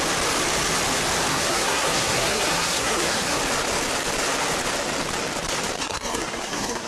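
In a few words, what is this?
firecrackers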